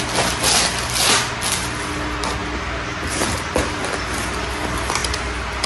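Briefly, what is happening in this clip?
A few brief rustles and soft knocks from hands handling packaging during an unboxing.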